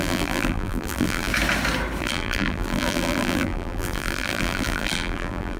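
A flat microfibre mop pad is pushed back and forth through the plastic squeeze slots of a self-cleaning mop bucket's lid, scraping and rattling the plastic in about four strokes, with a few sharp clicks.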